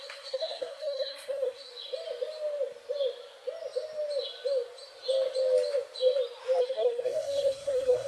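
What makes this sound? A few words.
bird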